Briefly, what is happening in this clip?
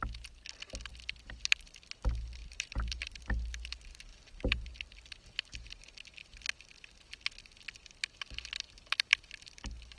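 Underwater sound picked up by a camera below the surface: a steady scatter of small clicks and crackles.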